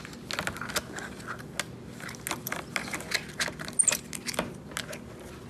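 Irregular light plastic clicks and taps from a capuchin monkey's hands working a Play-Doh tub and its snap-on cap, trying to shut it. The sharpest click comes about three and a half seconds in.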